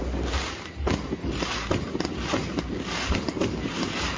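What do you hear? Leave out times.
Fireworks going off in quick succession.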